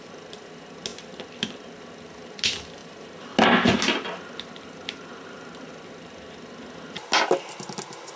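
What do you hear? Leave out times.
Small side cutters snipping the wire leads of components on a stripboard, with handling clicks between the cuts. There are a few sharp snaps.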